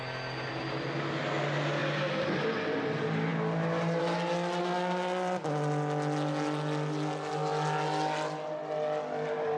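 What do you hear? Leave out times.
Porsche 996 GT3 RSR's naturally aspirated flat-six race engine at full throttle, loud, its pitch climbing through the gears with two sharp upshifts.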